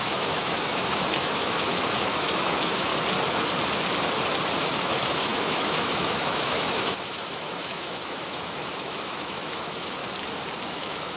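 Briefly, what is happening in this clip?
Steady rain falling, an even hiss with a few faint ticks.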